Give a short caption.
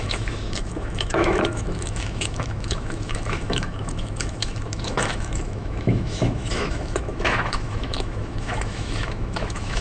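Century eggs being cracked and peeled by hand.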